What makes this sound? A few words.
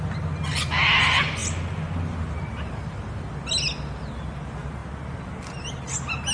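lorikeet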